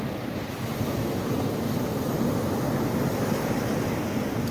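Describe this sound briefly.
Ocean surf breaking and washing up a sandy beach in a steady rush.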